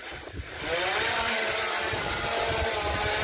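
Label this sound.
drone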